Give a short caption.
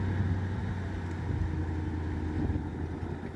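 Rebuilt 1942 Universal Carrier Mk I*'s Ford flathead V8 engine running steadily.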